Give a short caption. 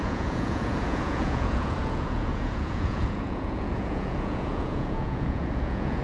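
Road traffic passing along a city street, a steady wash of tyre and engine noise.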